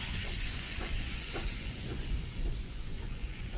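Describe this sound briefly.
SY-class steam locomotive working slowly under steam.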